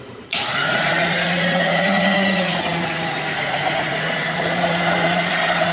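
Electric hand mixer switched on about half a second in and running steadily on low speed, its beaters whisking milk into thick chocolate brownie batter in a glass bowl.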